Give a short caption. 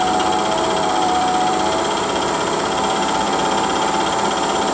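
Steady mechanical whirr and hum with a thin whine that wavers between two close pitches, typical of a film projector running while a silent home movie is transferred.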